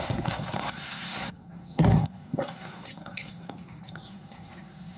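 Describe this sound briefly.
Knife cutting through cabbage on a wooden chopping board in long runs of rapid, crisp strokes.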